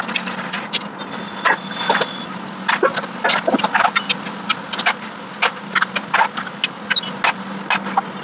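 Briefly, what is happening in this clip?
Steel pots, plates, bowls and utensils clinking and clattering as they are handled at a kitchen counter, in irregular knocks with a few louder clanks, over a steady low hum.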